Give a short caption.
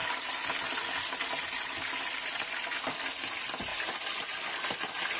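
Pieces of croaker fish frying in very hot olive oil: a steady sizzle full of small crackles and pops.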